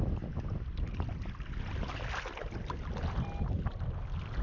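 Shallow river water sloshing and splashing around a wader's legs and gear, with wind rumbling on the microphone. A short beep sounds a little past halfway.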